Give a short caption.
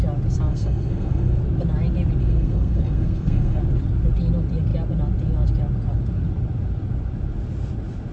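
Car cabin noise while driving on a wet road: a steady low rumble of engine and tyres, with faint scattered ticks above it.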